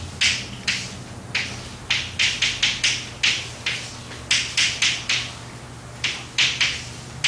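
Chalk tapping and scratching on a blackboard as an equation is written, in quick irregular strokes and taps, over a steady low hum.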